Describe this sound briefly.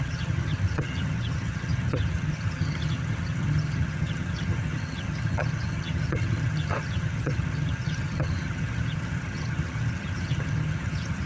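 Basketball bouncing on an asphalt outdoor court: single sharp bounces at irregular intervals.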